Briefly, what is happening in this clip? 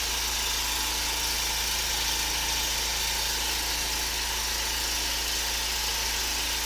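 High-pressure sewer jetter running steadily.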